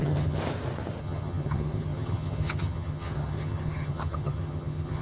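A baby shifting and rolling over on a blanket: faint rustling and small knocks, with one louder thump near the start.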